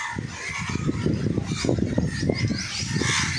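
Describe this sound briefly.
Birds calling in the open.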